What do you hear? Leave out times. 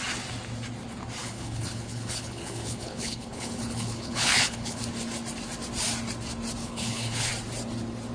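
Thin flatbread and plastic food-prep gloves rustling and crinkling as a shawarma wrap is folded by hand.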